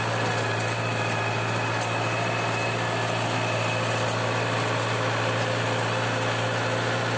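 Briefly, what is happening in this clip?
Diesel engine of an Antonio Carraro TRX 7400 compact tractor running steadily at an even speed, with a constant low hum.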